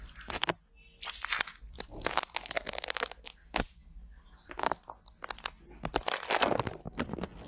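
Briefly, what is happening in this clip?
Dried film being peeled and torn off a silicone ear model with metal tweezers, heard close through a microphone inside the ear: sticky crackling and tearing, with many sharp clicks and a few longer peeling stretches.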